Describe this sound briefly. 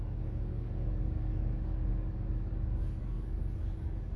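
Scania K230UB city bus heard from inside the passenger cabin while under way: a steady low rumble from its five-cylinder diesel engine and the road.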